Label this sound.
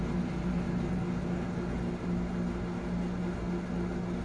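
machine hum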